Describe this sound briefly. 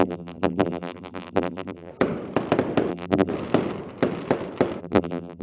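Aerial fireworks display.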